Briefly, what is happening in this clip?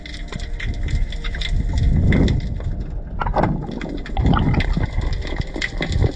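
Underwater sound on a rocky reef: a dense, continuous crackle of tiny clicks, with several low whooshing surges of moving water and bubbles from a swimming diver.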